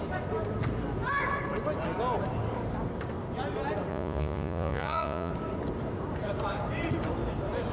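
Players' voices calling out across an indoor soccer pitch in a large air-supported dome, with a few sharp knocks of the ball being kicked, about three, over a steady low background noise.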